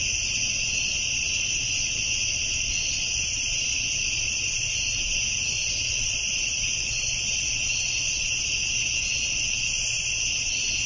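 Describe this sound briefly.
Night-time insect chorus: a steady, continuous high chirring in two pitches that does not let up.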